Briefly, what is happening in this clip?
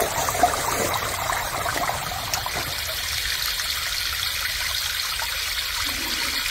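Small woodland waterfall trickling down a rock ledge: a faint, steady rush of running water.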